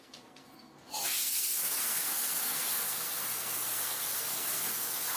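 A shower is turned on about a second in, and water sprays steadily into the shower stall, running to warm up.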